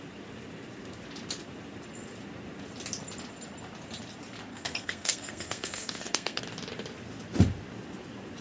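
A small bell jingling in quick, irregular tinkles as a playing kitten moves, thickest in the middle, with one dull thump about three-quarters of the way through as the kitten bumps close to the phone.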